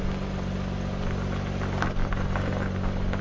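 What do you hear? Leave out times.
Honda Crosstour's engine idling steadily while the car is backed slowly into the carport, a low even hum that holds one pitch throughout.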